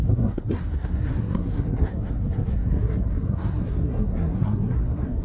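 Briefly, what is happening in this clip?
Horse galloping on grass, its hoofbeats coming through a loud, steady rumble of wind on the microphone.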